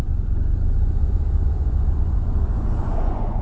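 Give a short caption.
Motorcycle engine running steadily on the move, heard from the bike with wind and road noise.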